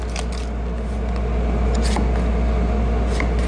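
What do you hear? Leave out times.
Foil Pokémon booster pack wrapper crinkling and tearing as it is opened and handled, with clicks of cards being shuffled, over a steady low hum.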